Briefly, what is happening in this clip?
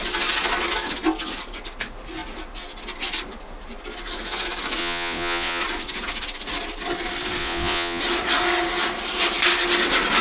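Bristle paintbrush scrubbing liquid rust remover over rusty sheet steel, a continuous brushing and scratching.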